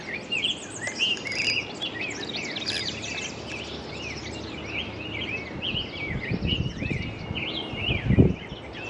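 Several songbirds chirping and singing at once, a dense chorus of short rising and falling calls. Low rumbling bumps on the microphone come about six and a half and eight seconds in.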